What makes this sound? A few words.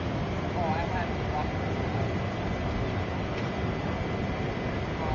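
ambient noise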